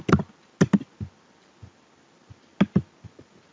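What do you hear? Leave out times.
Computer keyboard typing: a few scattered keystrokes.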